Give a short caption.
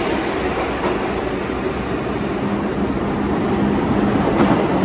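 A New York City IRT subway train pulling out of the station and running off into the tunnel.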